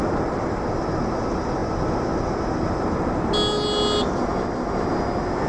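Steady wind rush and tyre-on-road noise from a Zero SR electric motorcycle riding at speed, with no engine sound. About three and a half seconds in, a brief high tone sounds for under a second.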